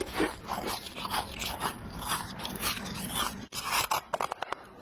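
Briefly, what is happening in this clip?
Someone biting and chewing chunks of refrozen freezer frost close to the microphone: a rapid, crisp run of crunches with short pauses.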